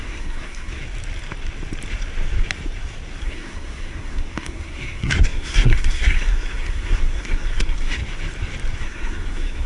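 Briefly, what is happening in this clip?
Mountain bike riding over a rough, stony dirt track: tyres rolling over gravel and rocks with the bike clattering over bumps, under a steady rumble of wind on the microphone.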